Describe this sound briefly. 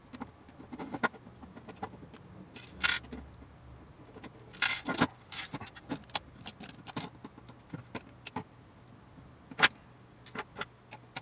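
Irregular metal clinks and clatters from a gear-train assembly between aluminium plates being handled and taken apart by hand, with loose gears and small parts knocking together.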